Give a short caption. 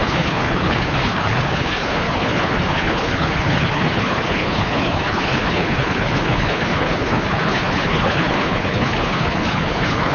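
Steady rush of whitewater rapids, a river pouring over and around rock ledges and boulders.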